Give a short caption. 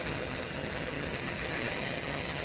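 Boeing 737-700 Business Jet's CFM56-7 turbofan engines on landing: a steady jet rumble with a thin high whine.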